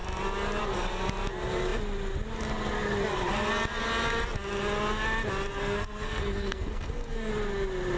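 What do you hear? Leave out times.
KZ shifter karts racing: their 125cc two-stroke engines rise in pitch, drop back, and rise again, over and over through the gears.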